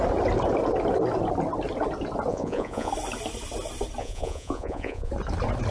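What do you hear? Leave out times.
Water sound, a dense bubbling, splashing noise without a tune.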